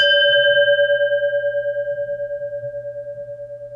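A singing bowl struck once, ringing with a slow wobble in its tone and fading away over about three and a half seconds.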